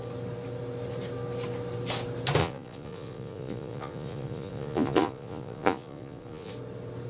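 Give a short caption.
A metal fork clinking and scraping against a ceramic bowl while eating: a few sharp, scattered clinks.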